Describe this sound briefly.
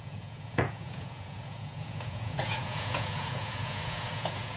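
Sliced vegetables stir-frying in a wok over a gas flame: a spatula knocking and scraping against the wok amid sizzling, over a steady low hum.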